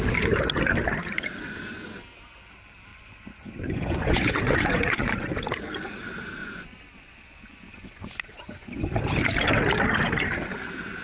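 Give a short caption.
Scuba diver's regulator breathing underwater.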